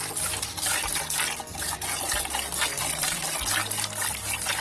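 Streams of milk squirting into a bucket as a cow is milked by hand, a rhythmic hiss of squirts about three times a second.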